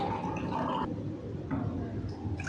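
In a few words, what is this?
liquid pouring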